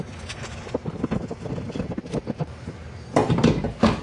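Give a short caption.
Irregular metal knocks and clanks from an automotive A/C compressor being pried with a screwdriver and worked loose from its mounting and alignment pins, over a steady low hum.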